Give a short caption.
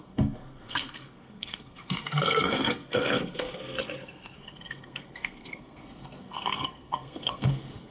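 A plastic bottle handled with a couple of sharp knocks.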